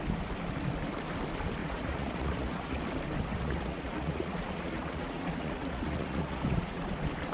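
Small trout creek trickling: a steady, even rushing noise with irregular low rumbles underneath.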